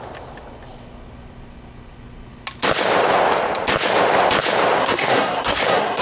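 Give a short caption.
Vepr AK-pattern semi-automatic rifle in 7.62x39 firing.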